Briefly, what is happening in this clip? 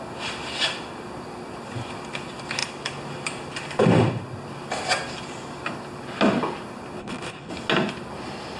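Scattered clicks and knocks of small metal parts and tools being handled while the discharge chute is fitted onto a snow thrower.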